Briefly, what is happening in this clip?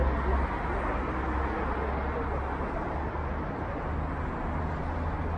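Steady city street traffic rumble.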